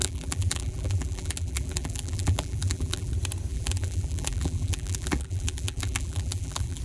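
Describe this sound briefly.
Wood campfire crackling and popping, with many irregular sharp snaps over a steady low rumble.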